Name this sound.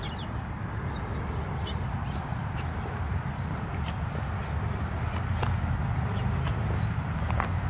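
footsteps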